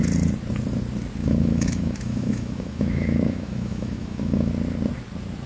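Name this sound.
cat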